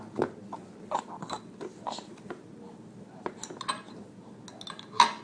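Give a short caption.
A baby with no teeth yet gumming banana: short wet lip smacks and mouth clicks at an irregular pace.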